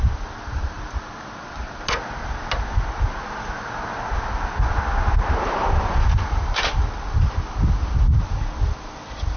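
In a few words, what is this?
marker pen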